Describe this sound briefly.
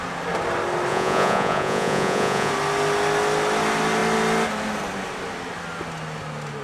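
Westfield race car engine heard from inside its open cockpit at racing speed, with heavy wind rush. The engine note climbs steadily in each gear and breaks several times at gear changes and lift-offs for braking.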